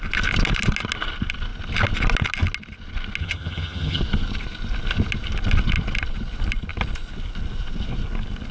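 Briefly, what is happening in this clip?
Mountain bike riding fast down a rough dirt trail: tyres rolling and crunching over dirt and stones, with the bike rattling and clicking over bumps and a low rumble throughout.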